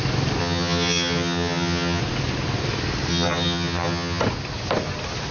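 Cleaver chopping through a roast duck on a round wooden chopping block: a run of sharp chops about two a second, starting a little past halfway. Steady street traffic noise runs underneath.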